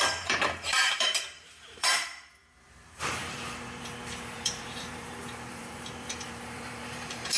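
Steel hitch pins clinking and knocking against the steel mounting plate as they are pushed into their holes: a few sharp metallic clicks in the first two seconds. From about three seconds in a steady low hum runs under a couple of faint clicks.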